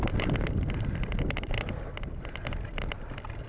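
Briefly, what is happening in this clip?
Wind buffeting the microphone over the clatter of a cyclocross bike ridden fast over bumpy grass and mud, with frequent sharp rattles and knocks from the bike on the rough ground.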